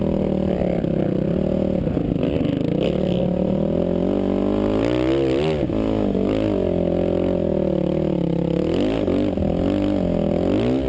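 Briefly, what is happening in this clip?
ATV engine running under load, its pitch rising and falling with the throttle again and again.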